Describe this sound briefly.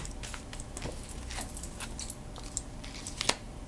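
Tarot de Marseille cards being mixed face down on a cloth-covered table.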